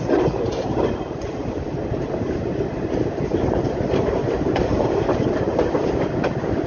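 Doon Express passenger coach running on the rails as the train pulls into a station, heard from inside: a steady rumble with irregular sharp clanks from the wheels and couplings.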